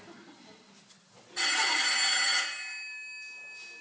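Telephone ringing once: a single ring starts suddenly about one and a half seconds in and rings on as it fades away.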